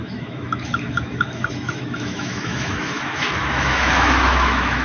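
Paolyta B tonic poured from a glass bottle into a plastic cup of Vitali soda: a run of about eight quick glugs that fade out in the first couple of seconds, then a steady rush of pouring liquid that swells louder toward the end.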